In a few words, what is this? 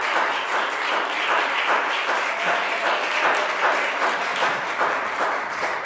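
audience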